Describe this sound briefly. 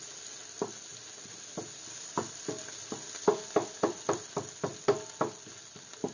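Sofrito frying in a large pan, a steady sizzling hiss, while a wooden spoon stirs it, knocking and scraping against the pan over and over.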